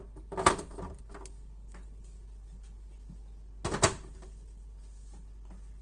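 Plastic ADF hinges of a Canon MF216n laser printer being pushed down into their sockets in the printer's housing: two short bursts of hard plastic clicks and knocks, one about half a second in and the other about three seconds later.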